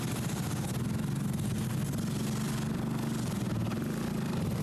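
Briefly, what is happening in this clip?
Small gasoline engine of a mini Jeep running while it is driven.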